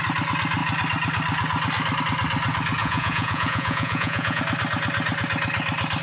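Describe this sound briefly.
Hand tractor's single-cylinder diesel engine running steadily with a rapid, even firing beat.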